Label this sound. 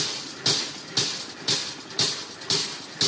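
punch press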